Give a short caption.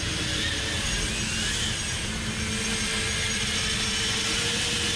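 FPV quadcopter spinning doubled-up HQProp 3.5-inch eight-blade props, 64 blades in all, in flight: a turbine-like whine that rises and falls in pitch again and again as the throttle changes. A steady low engine drone from lawnmowers runs beneath it.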